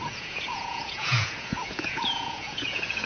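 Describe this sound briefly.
Wild birds calling in the background.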